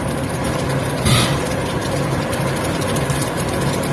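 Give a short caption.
A few sharp knocks of a spatula and utensils against a frying pan over a steady low kitchen hum.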